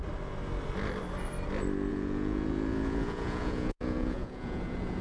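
KTM RC 200's single-cylinder engine running under way, with heavy wind and road rush. Its pitch climbs steadily through the middle as the bike accelerates, then the sound breaks off for an instant at an edit and carries on steadily.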